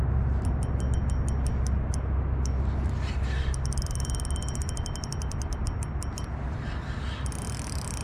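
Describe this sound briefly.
Spinning reel being cranked in spells during a lift-and-drop retrieve, a fast fine ticking and whirring from the reel's gears and rotor, over a steady low rumble.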